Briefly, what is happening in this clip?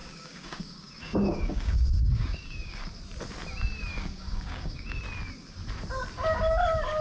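Footsteps on a dirt path with a steady high-pitched buzz behind them.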